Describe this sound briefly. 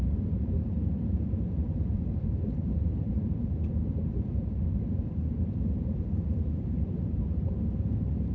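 Airliner cabin noise: the steady low drone of the aircraft's engines and airflow heard from inside the passenger cabin, with a faint steady hum above it.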